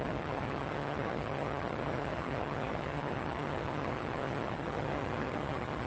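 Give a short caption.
Water of a rocky stream rushing steadily over stones, an even, unbroken rush.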